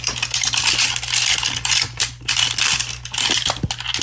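Plastic crinkling and rustling with quick irregular clicks, as a small clear-plastic-wrapped toy is pushed into a hard plastic toy dinosaur's jaws.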